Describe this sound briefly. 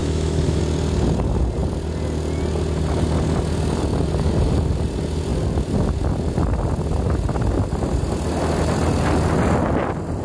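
Motorcycle riding along a road: a low steady engine hum under a constant rush of wind and road noise.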